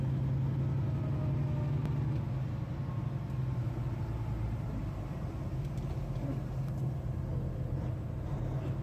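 Semi-truck's diesel engine running steadily under way, a low drone heard from inside the cab along with road noise; it eases off a little about two seconds in.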